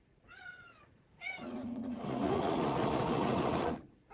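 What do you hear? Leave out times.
Coverstitch machine, freshly rethreaded from scratch, running in two bursts of stitching.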